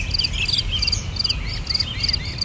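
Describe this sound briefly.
Outdoor nature ambience: crickets keep up a steady, fast, high trill while many birds chirp in short falling calls, over a low steady rumble.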